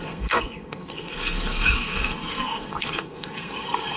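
A sharp click about half a second in and a weaker one about three seconds in, over faint bird chirping.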